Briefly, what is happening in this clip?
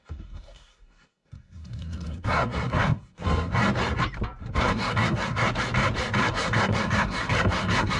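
Handsaw cutting across a 2x6 wooden board.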